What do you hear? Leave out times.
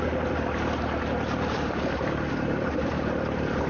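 Speedboat engine running steadily, with water washing against the hull and wind on the microphone.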